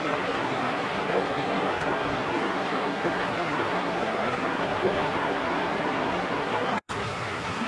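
Steady rushing of a rocky river, an even wash of water noise that drops out for an instant about six and a half seconds in.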